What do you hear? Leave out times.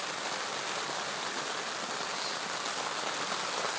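Steady rain falling on a lake surface: an even hiss with no single drops standing out.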